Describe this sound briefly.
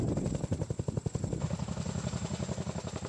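CH-47 Chinook tandem-rotor helicopter with two Lycoming T55 turboshaft engines in a low hover: a fast, even beat of rotor blades over engine noise, with a thin steady high whine.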